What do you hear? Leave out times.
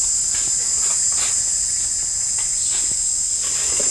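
Dog digging in sand with its front paws: soft, irregular scraping strokes. Under them runs a steady high-pitched insect chorus, which is the loudest sound.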